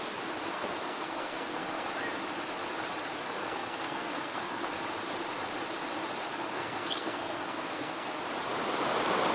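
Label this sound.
creek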